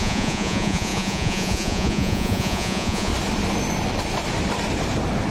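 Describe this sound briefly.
Passenger train running on the track, heard from inside a carriage at an open window: a steady, loud rumble of wheels on rails with clickety-clack.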